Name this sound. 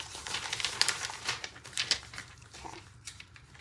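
paper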